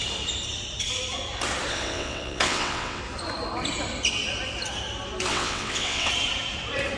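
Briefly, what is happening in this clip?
Badminton rackets striking a shuttlecock in doubles rallies: sharp hits at irregular intervals throughout, echoing in a large sports hall over a steady background of voices.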